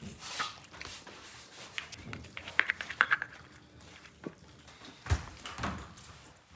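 Hands handling meat-stuffed casing and wet intestines on a steel worktable: scattered small clicks and knocks, a quick run of clicks a little past two seconds in, and a dull thump about five seconds in.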